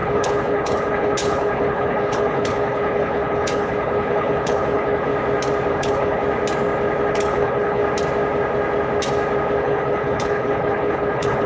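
Railroad grade-crossing bells ringing: sharp metallic strikes, several a second and out of step with one another, over a steady ringing tone.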